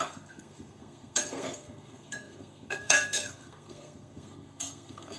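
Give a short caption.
Perforated metal ladle scraping and clinking against the inside of a pressure cooker while stirring cashews and raisins roasting in ghee; irregular sharp knocks and scrapes.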